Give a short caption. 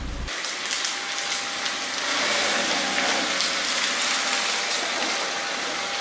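Kia sedan's engine idling at a standstill.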